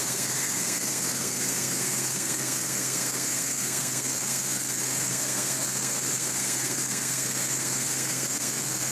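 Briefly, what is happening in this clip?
Five-fan gravity separator running.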